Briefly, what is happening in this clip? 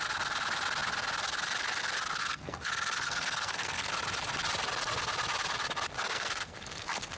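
Coarse 40-grit sandpaper rubbed over a hand-carved wooden workpiece.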